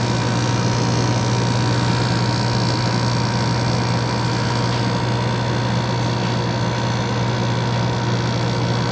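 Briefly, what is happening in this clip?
Steady hum of a running appliance with a GE RS8B1G2 rotary compressor, its motor hum under a fan-like rush.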